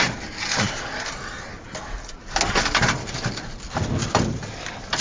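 Knocks, clatter and scraping of scrap metal being handled, in a run of uneven irregular hits.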